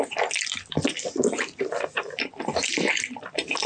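Close-miked wet chewing and lip-smacking of braised ox foot, the sticky, gelatinous skin eaten by hand, in dense irregular squelches and clicks.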